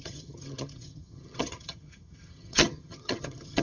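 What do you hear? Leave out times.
A screwdriver driving home the mounting screw of a replacement furnace high-limit switch in sheet metal: a handful of sharp, scattered clicks and knocks of the bit, screw and tool against the metal panel.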